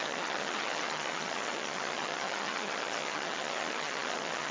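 Trout stream water rushing steadily over rocks: an even wash of moving water.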